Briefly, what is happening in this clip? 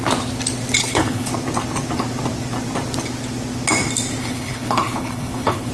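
Irregular metal clinks and clicks of a bolt, spacers, a nylon locking nut and two adjustable wrenches as a caster wheel is bolted onto a cart, over a steady low hum.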